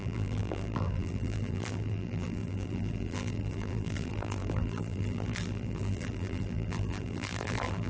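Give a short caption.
A spoon pushes ground beef off a meat tray into a plastic mixing bowl. Soft, scattered taps and scrapes sound over a faint steady hum.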